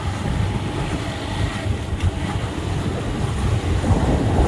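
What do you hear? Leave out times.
A motor vehicle driving along a dirt road.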